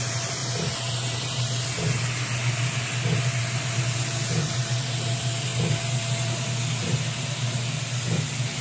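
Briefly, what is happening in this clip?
Steady hiss and hum of a vacuum cleaner sucking air through hoses to drive a homemade wooden vacuum engine, with faint regular clicks from the engine's moving parts.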